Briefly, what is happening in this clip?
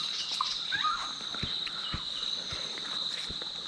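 Insects droning at one steady high pitch, with scattered faint bird chirps and a few soft clicks over it.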